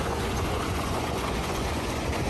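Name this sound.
fountain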